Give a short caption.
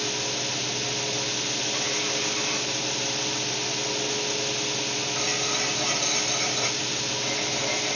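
Electric belt grinder running steadily with a constant motor hum.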